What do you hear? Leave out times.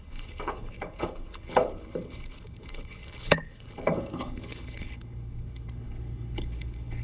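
Plastic zip-top bag crinkling and rustling around a spin-on oil filter as it is unscrewed by hand and pulled off into the bag.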